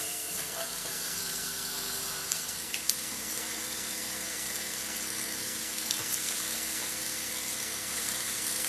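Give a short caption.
Food frying in hot oil in a pan: a steady sizzle.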